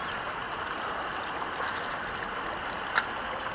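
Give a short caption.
Steady hiss of running water.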